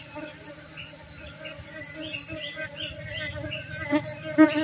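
Insects calling in the surrounding vegetation: a steady high drone with rapid, evenly repeated chirps over it. A couple of brief knocks near the end.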